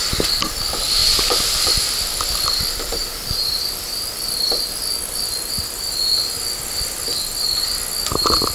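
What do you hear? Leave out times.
Crickets chirping steadily in a fast, even pulse throughout.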